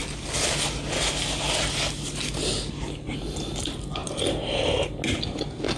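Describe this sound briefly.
Close-up eating sounds.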